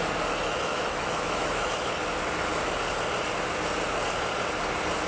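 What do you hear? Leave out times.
Dredger's engine running steadily, a loud, dense machinery din heard on board.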